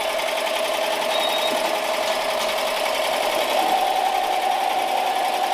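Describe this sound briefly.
Sewing machines running steadily.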